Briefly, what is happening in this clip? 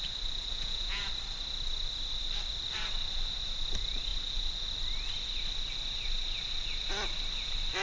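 Wild turkey yelping: scattered single yelps.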